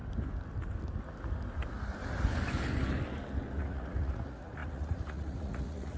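Wind rumbling on the microphone over traffic on a slushy road. The hiss of tyres through wet snow swells, loudest about two to two and a half seconds in, then fades.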